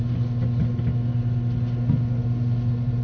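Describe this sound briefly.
Steady low electrical hum from the stall's kitchen equipment.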